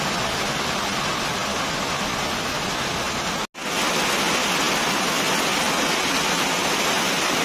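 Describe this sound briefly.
Heavy rain pouring steadily.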